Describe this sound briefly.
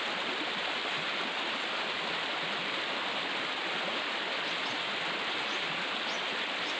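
River water rushing and splashing over rocks in shallow rapids, a loud, steady noise.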